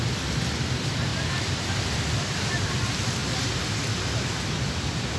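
A steady, even hiss of outdoor noise with faint voices in the background.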